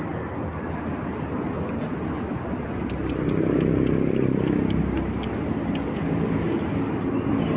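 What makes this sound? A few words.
vehicle horn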